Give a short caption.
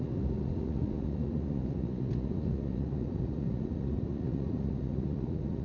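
Steady drone inside the cabin of an Airbus A320neo, from its Pratt & Whitney PW1127G geared turbofan engines and the rushing air, with a faint steady whine above it.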